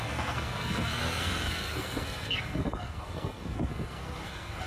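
Pickup truck engines running at low speed close by, a steady low rumble mixed with wind buffeting the phone's microphone. A few short knocks come around the middle.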